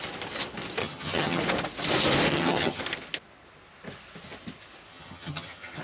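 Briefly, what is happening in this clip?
A motorhome's slatted windscreen roller blind being pulled down by its handles.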